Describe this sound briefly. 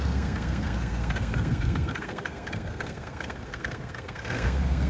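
The 1500 cc air-cooled flat-four of a VW Type 2 single-cab pickup, running as the heavy truck drives.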